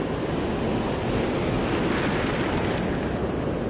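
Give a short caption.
Sea surf washing in over the shallows.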